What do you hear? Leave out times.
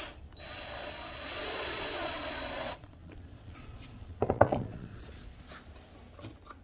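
Homemade plywood slingshot trigger mechanism being cocked and fired over and over.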